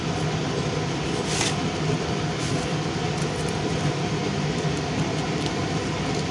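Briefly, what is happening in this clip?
A hand picking through crisp fried nimki on paper towel in a glass bowl: faint rustles and light clicks.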